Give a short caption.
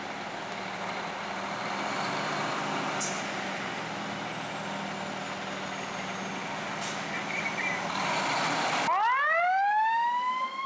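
Fire truck's diesel engine running and growing louder as the truck pulls out.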